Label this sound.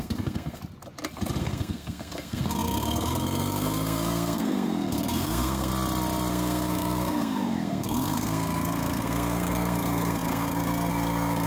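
leaf blower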